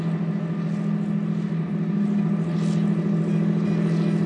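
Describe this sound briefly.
Freight train of tank cars passing.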